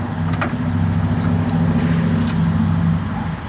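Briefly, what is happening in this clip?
Hydraulic liftgate pump of an enclosed car-hauler trailer whining steadily.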